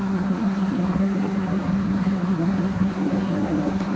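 Steady mechanical hum of commercial kitchen equipment, the ventilation and gas flat-top griddle running, with an even hiss over it as a masala dosa cooks on the hot griddle.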